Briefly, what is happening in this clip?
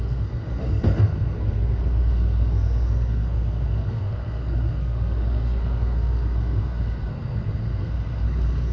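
Interior running sound of a JR West 321 series electric train, heard inside the unpowered trailer car Saha 321-31: a steady low rumble of wheels on rail that swells and eases, with a few sharp clicks.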